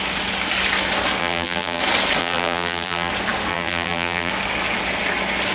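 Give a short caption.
Chicken frying in a cast-iron skillet, a steady sizzle, while aluminium foil is crinkled and pressed down over the pan.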